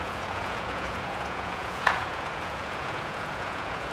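Steady hiss of outdoor background noise picked up by the camera microphone, with one short sharp click about two seconds in.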